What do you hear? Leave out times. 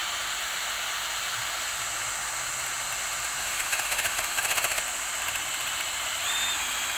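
Cordless drill running in reverse, its left-hand drill bit grinding into the metal head of a one-way security screw to bore a pilot hole for a bolt extractor.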